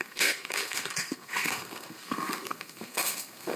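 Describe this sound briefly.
Irregular clicks, taps and crinkles of objects being handled on a desk: candle jars being set down and picked up and plastic packaging rustling.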